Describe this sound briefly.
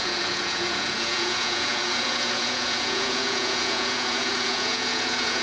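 An ordinary (not high-speed) countertop blender runs steadily, grinding shredded coconut with water into coconut milk.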